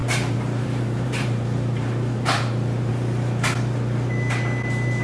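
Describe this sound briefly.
Frigidaire stacked washer starting up after being restarted.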